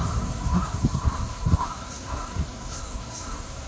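A bird calling in a quick series of short calls, about two a second, that stop about two and a half seconds in, over irregular low thumps.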